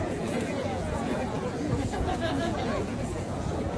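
Indistinct chatter of several people talking in a crowd, no single voice standing out.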